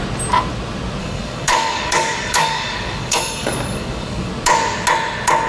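Hammer blows on the steel of a forklift being taken apart: about eight sharp, ringing metal strikes, mostly in two quick runs of three.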